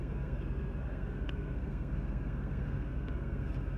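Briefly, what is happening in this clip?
Truck engine idling, a steady low hum heard from inside the cab.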